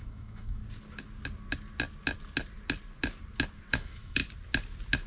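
Hammer tapping steadily, about four light blows a second starting around half a second in, each a sharp metallic tap with a short ring: fencing staples being driven to fix barbed wire to a new treated wooden post.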